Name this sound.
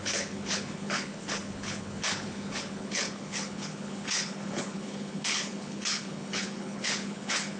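spice mill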